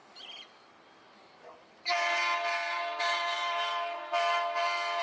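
Diesel locomotive's air horn sounding a chord of several steady tones, starting suddenly about two seconds in: a long blast, a brief break, then a second blast.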